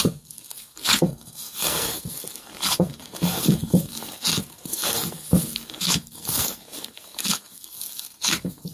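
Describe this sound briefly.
Gloved hands punching down and kneading a large mass of risen bread dough in an aluminium basin.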